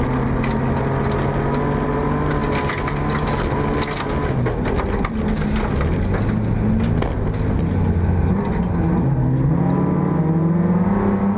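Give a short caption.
Folk-race car engine heard from inside the cabin, revving up and dropping back over and over as the driver shifts and lifts through corners.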